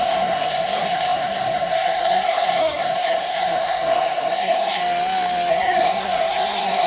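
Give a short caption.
Hand-held rotary grinder with a greased bit porting the exhaust port of an aluminium cylinder head. It is a high whine whose pitch wavers and sags as the bit bites into the metal.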